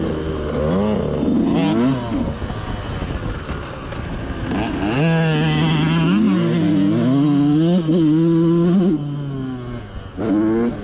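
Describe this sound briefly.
Dirt bike engine running hard on a dirt track, heard from on the bike. Its pitch climbs and falls again and again.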